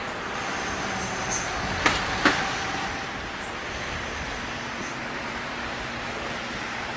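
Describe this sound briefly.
Airbus A340-300's four CFM56 jet engines at takeoff thrust, a steady rushing noise as the airliner rolls, lifts off and climbs away.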